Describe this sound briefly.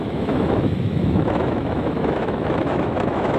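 Wind rushing over the microphone of a moving motorcycle, with the bike's running and road noise underneath.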